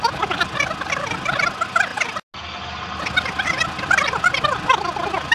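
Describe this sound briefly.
Many birds chirping and calling at once, a dense overlapping chorus of short rising and falling notes.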